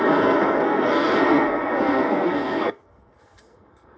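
Shortwave radio receiver putting out a loud, steady rush of rasping static-like noise for about three seconds, which cuts off abruptly and leaves only a faint hiss.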